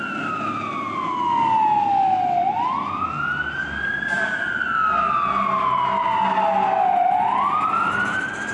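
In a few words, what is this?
fire engine siren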